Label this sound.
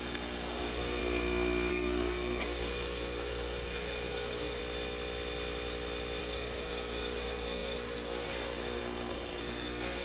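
refrigerator compressor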